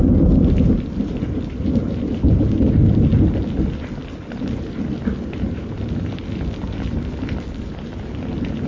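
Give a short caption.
Steady rain falling.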